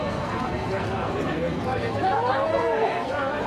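Crowd chatter: many people talking at once in overlapping voices, with no single speaker standing out until a nearer voice becomes clearer about halfway through.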